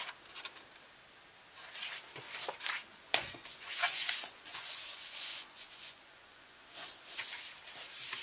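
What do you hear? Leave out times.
Pages of a large coloring book being turned and smoothed by hand: several bursts of paper rustling and soft page flaps with short pauses between, and a few light taps and clicks.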